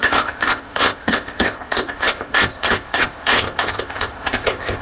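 Quick ratchet-like clicking, about four clicks a second, from the two screw-in side handles of a Sky-Watcher 12-inch collapsible Dobsonian telescope as they are turned in to clamp the tube in its base.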